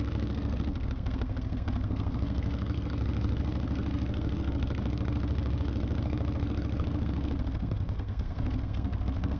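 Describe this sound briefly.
Harley-Davidson V-twin engine and exhaust running steadily while the motorcycle rides down the road.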